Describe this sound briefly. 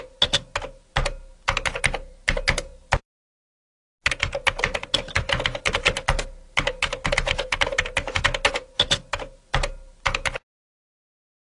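Fast typing on a computer keyboard.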